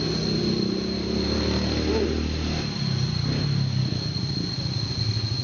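A motor vehicle engine running steadily with a low rumble that eases off about three seconds in.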